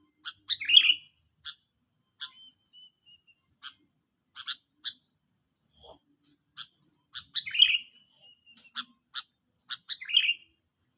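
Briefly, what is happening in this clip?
Sooty-headed bulbul lure calls.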